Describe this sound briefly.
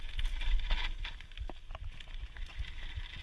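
Scott Genius full-suspension mountain bike ridden over a dirt singletrack: steady tyre noise on dirt with frequent sharp knocks and rattles from the bike over bumps, and a low rumble of wind on the chest-mounted camera.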